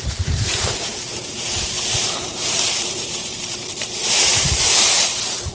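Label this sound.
dry grass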